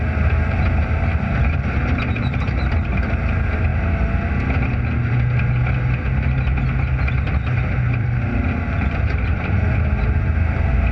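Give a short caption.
Onboard sound of a dirt-track race car's engine running at low revs, its pitch rising and falling a little with light throttle.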